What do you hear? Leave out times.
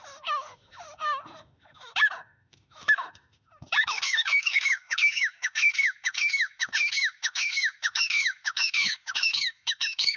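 Grey francolins calling.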